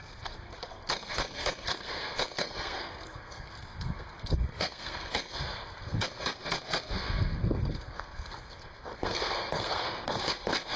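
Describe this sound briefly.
A shot timer's start beep.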